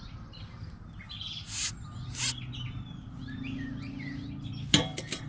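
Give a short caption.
Small birds chirping and twittering on and off, over a steady low background rumble, with a few sharp clicks and knocks here and there.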